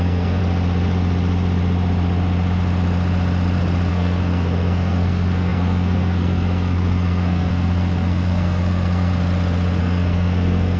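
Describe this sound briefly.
John Deere 3350 tractor's diesel engine running at a steady speed as the tractor drives along the corn rows, heard from the driver's seat: a loud, even, low drone that does not change.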